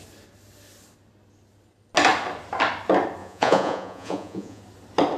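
Kitchen clatter: a quick run of about eight sharp knocks and clatters of hard objects being handled and set down on the counter, starting about two seconds in after a quiet start.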